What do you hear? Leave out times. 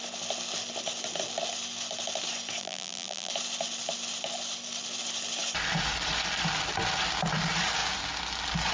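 Pasta sauce with onions sizzling in a frying pan while a spatula stirs and tosses it.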